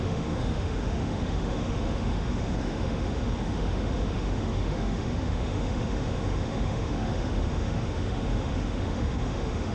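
Steady flight-deck noise of a Boeing 737-800 on approach: an even rush of airflow and engine noise with a strong low rumble.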